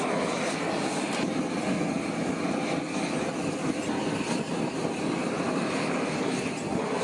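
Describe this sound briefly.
Handheld butane blowtorch on a gas canister, burning with a steady loud hiss as its flame sears thin slices of raw beef.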